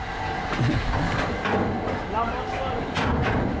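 Metal clanking from an old amusement ride's steel cage gondola and frame: a sharp knock about one and a half seconds in and two more close together past three seconds, over a steady low rattle.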